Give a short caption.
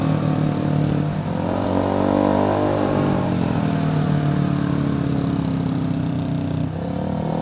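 Motorcycle engine running while riding in traffic.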